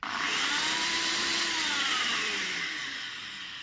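Electric countertop blender motor switching on suddenly and running at full speed, whipping soapberry shampoo and olive oil into a froth. Its pitch and loudness sink gradually over the last couple of seconds before it stops near the end.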